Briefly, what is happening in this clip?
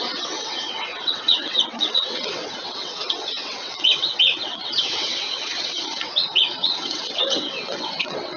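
Garden birds at a birdbath, with scattered short high chirps over a faint outdoor background.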